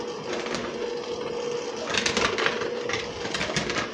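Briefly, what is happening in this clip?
Handheld electric mixer running with a steady motor hum, its beaters clicking and scraping against a plastic bowl as they blend shortening into a crumbly flour-and-oil mix.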